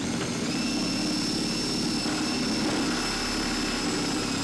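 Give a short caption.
Power drill boring into the cylinder of a Defiant deadbolt: after a few light clicks and two short trigger bursts.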